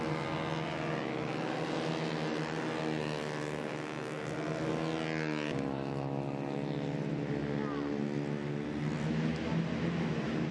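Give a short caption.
Several small racing motorcycle engines running hard around a circuit, their pitch rising and falling as the bikes rev, shift and pass by.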